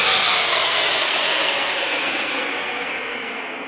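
The closing downward sweep of a hardstyle track: a hiss with several tones gliding slowly down in pitch, fading steadily, with no beat or bass.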